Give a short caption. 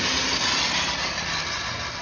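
Hobbywing AXE brushless motor and drivetrain of a Redcat Gen8 Scout RC crawler whining softly as the truck crawls over rock and gravel.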